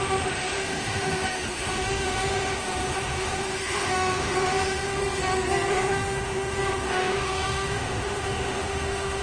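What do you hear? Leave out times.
Parrot Bebop quadcopter's motors and propellers whining steadily as it flies low.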